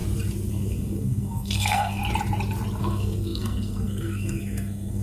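Pink falsa-and-soda drink being poured into a drinking glass, the liquid splashing and dripping, with a brief louder burst about one and a half seconds in. A low steady hum lies underneath.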